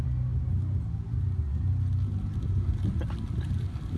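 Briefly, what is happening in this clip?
Small motor of a motorized stand-up board running with a steady low rumble.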